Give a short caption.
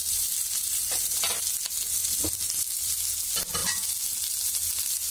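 Sliced onions and green chillies sizzling steadily in hot oil in a non-stick pan, with scattered light taps and scrapes of a wooden spatula as they are stirred.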